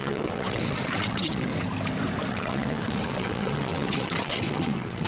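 A boat's outboard motor runs steadily at low revs with a haze of wind and water around it. Over the last second and a half there is a run of knocks and clatters from handling on the boat's deck.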